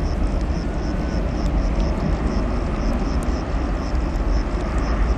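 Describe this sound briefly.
Distant jet roar of a Boeing 737-800's CFM56 turbofans as the airliner accelerates away down the runway, a low rumble easing slightly as it recedes.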